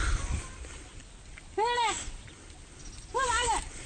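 A small cat meowing faintly twice: one short arched cry about two seconds in, and a second, two-humped cry near the end.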